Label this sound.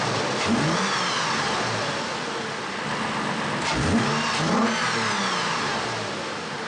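car engine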